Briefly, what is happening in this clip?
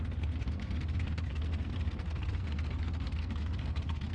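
Several chopper motorcycles' V-twin engines idling, a loud, steady low rumble.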